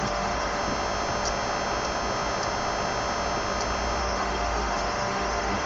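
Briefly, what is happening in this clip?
Steady electrical hum and hiss of room tone, with faint scattered ticks.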